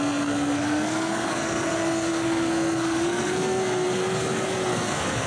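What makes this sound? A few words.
tractor engine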